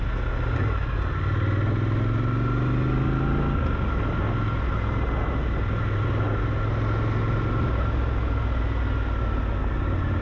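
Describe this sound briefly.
Triumph Scrambler 1200 XE's 1200 cc parallel-twin engine running as the motorcycle is ridden.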